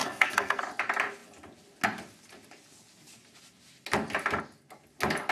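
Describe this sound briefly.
Foosball table in fast play: clusters of sharp knocks and clacks as the ball is struck by the plastic players and the rods are slammed, with short lulls between the flurries.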